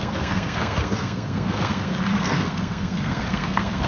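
Pool water lapping and sloshing close to the microphone, with steady wind noise on the microphone and the splashing of a swimmer's strokes.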